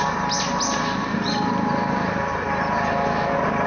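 Birds chirping, a quick series of short downward-sweeping high calls in the first second and a half, then stopping. Under them runs a steady low background hum.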